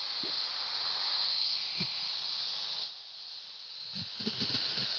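Steady high-pitched hiss coming through a participant's unmuted microphone on a video call, a little weaker from about halfway through, with a few faint low murmurs beneath it.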